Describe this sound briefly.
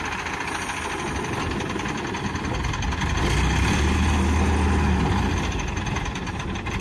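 Diesel engine of an ACE 12XW Hydra mobile crane running as it handles a piling tool.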